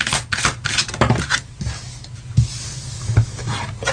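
Tarot cards being handled: a quick run of card clicks from the shuffle in the first second and a half, then a soft sliding rustle and a few light taps as cards are drawn and laid on the table. A low steady hum runs underneath.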